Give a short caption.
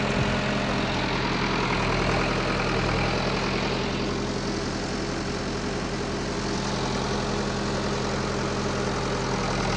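Massey Ferguson 590 tractor's four-cylinder Perkins diesel engine idling steadily.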